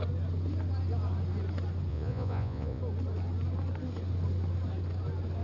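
Steady low motor hum that does not change, with faint voices talking in the background.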